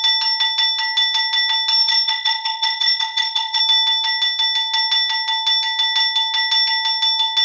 Sound effects > Other
Glass applause 24
applause, cling, clinging, FR-AV2, glass, individual, indoor, NT5, person, Rode, single, solo-crowd, stemware, Tascam, wine-glass, XY